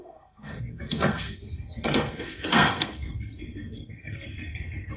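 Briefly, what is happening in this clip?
A steel mortise lock body being handled against a wooden door: a few sharp clicks and knocks of metal on wood.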